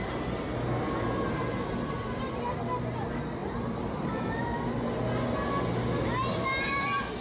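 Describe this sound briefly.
Doctor Yellow, the 923 series Shinkansen inspection train, pulling out of the station right beside the platform, with a steady low hum and rumble from its traction motors and wheels.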